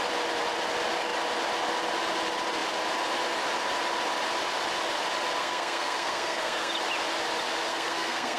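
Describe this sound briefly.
Diesel engines of heavily loaded light trucks labouring up a steep grade in low gear, heard from a distance.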